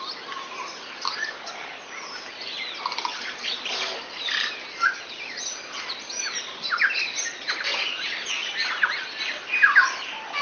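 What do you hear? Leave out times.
A mixed flock of New Zealand birds calling, with many short chirps, whistles and sliding notes overlapping one another.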